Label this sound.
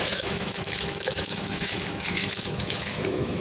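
aluminium foil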